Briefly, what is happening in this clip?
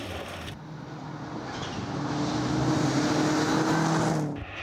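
Rally cars driven flat out on a gravel stage, heard in a string of short shots.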